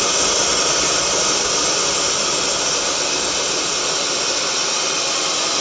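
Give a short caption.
Gas burners firing a pottery kiln, burning with a steady rushing noise of flame and gas.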